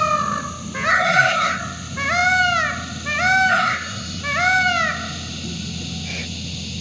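A peacock calling loudly: one long call, then four arched, honking calls about a second apart, each rising and falling in pitch.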